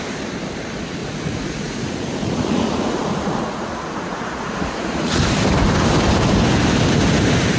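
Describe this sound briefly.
Small sea waves breaking and washing up a sandy beach.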